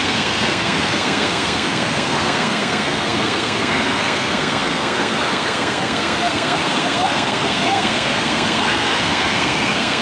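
Shallow river water rushing over a rock shelf and small cascades, a steady, unbroken noise, with faint voices of people wading in it.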